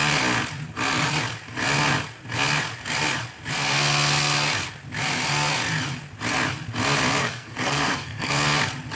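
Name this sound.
power tool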